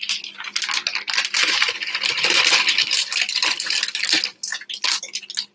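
Plastic bag of brown sugar crinkling and crackling as it is handled and squeezed, with the sugar being poured out into a glass mixing bowl.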